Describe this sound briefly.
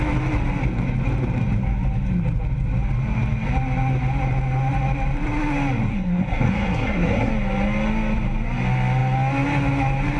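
Renault Clio 2 Super 1600 rallycross car's naturally aspirated 1.6-litre four-cylinder engine at racing revs, heard from inside the cabin. Its pitch repeatedly climbs and drops as it accelerates, shifts gear and lifts.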